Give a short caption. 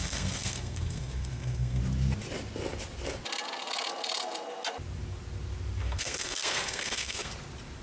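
Hands crinkling plastic food packaging and tearing iceberg lettuce leaves, in irregular crackling bursts.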